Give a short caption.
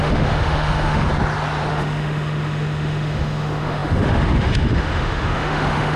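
A fishing boat's motor running steadily with a constant low hum, while wind buffets the microphone and water rushes past.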